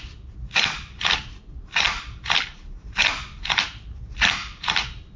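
Mini handheld stapler-style chain-stitch sewing machine punching stitches through paper. It gives sharp clicks in pairs, a pair roughly every 1.2 seconds, as the stapler-like mechanism is pressed slowly, one stitch at a time.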